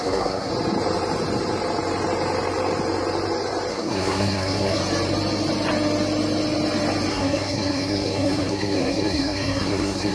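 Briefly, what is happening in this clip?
JCB 3DX backhoe loader's diesel engine running steadily while the backhoe digs and loads soil.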